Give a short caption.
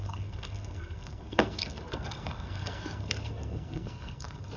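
Wet eating sounds of chicken taipo momos being dipped into a yellow sauce and bitten: a patter of small squelchy, sticky mouth and food noises.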